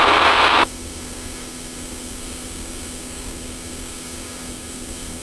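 Steady drone of a Cirrus SR20's four-cylinder piston engine and propeller heard inside the cockpit in cruise flight. A higher hiss over the drone cuts off suddenly about half a second in.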